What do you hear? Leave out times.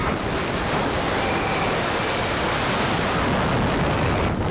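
Wind rushing over the microphone as a launched roller coaster train races along its track at speed, a loud, steady roar of air noise.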